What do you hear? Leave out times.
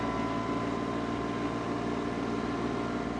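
TYM compact tractor's diesel engine running steadily as the tractor drives across a tilled field.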